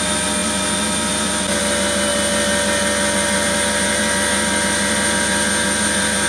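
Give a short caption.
Abrasive blasting inside a blast cabinet: a steady blast of air and grit hissing against the steel shell of an M16 Stahlhelm, stripping its rust.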